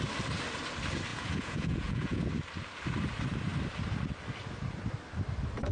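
A car on the move: steady road hiss with wind buffeting the microphone in an uneven low rumble.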